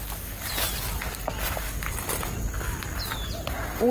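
Footsteps through dry grass and brush: a scatter of soft crunches and clicks, with one sharper snap about one and a half seconds in.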